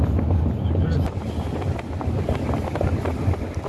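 Wind buffeting the microphone: a heavy, uneven low rumble throughout.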